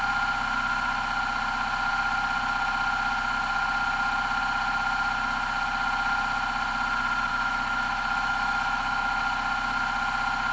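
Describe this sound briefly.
A steady, unchanging machine hum with a constant whine that does not vary in pitch or level.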